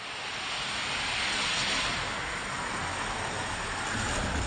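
Several die-cast toy cars rolling fast down orange plastic track, a steady rushing rumble that swells over the first couple of seconds and holds. Near the end there is a sharp knock as the cars reach the finish.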